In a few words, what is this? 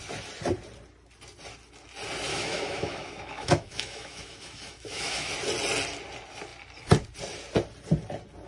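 soap paste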